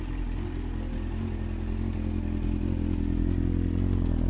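Yamaha FZS1000 Fazer's inline-four engine idling steadily through a Scorpion slip-on exhaust with the baffle removed. It grows slowly louder towards the end.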